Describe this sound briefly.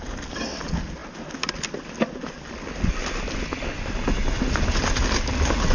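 Mountain bike descending a rocky trail: tyres rattling and crunching over loose rock, with the bike clattering over the bumps.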